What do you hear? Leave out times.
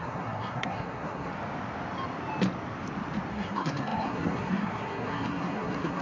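Road traffic noise with a steady low engine hum, and many short, sharp clicks throughout.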